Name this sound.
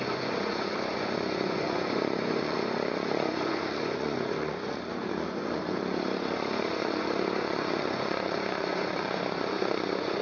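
aircraft engine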